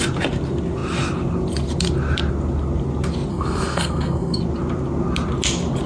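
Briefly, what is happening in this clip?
A Shimano hydraulic brake hose insert tool, plastic and metal, being handled and repositioned on the brake hose: scattered sharp clicks and knocks.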